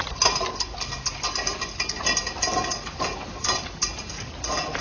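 Dogs eating a soft mush of ice cream and rice from stainless steel bowls: snouts and tongues knocking and scraping against the metal in a run of irregular light clinks.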